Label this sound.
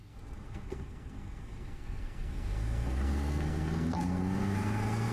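car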